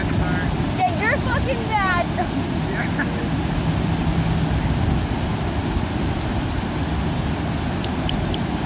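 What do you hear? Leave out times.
Steady rush of ocean surf along the beach.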